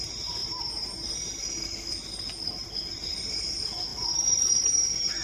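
Rainforest insect chorus at night: crickets trilling steadily in one high tone, with shorter calls repeating every half second or so.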